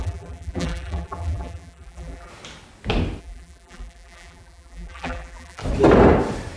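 Footsteps and knocks on a wooden floorboard floor, then a loud thump about six seconds in.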